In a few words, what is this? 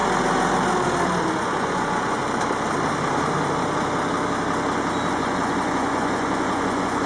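tractor engine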